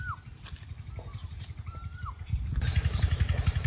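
A bird calls with a short whistled note that rises and then drops, about every two seconds. Under it runs the low, pulsing rumble of an engine, which grows louder about three seconds in.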